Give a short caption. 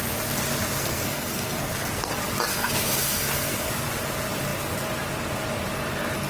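Fried chicken pieces sizzling in boiling sauce in a hot pan, tossed and stirred with a metal utensil that scrapes and clicks against the pan, over a steady low hum.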